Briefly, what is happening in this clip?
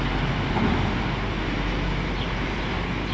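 Street ambience.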